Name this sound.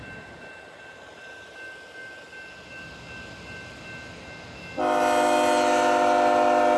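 train horn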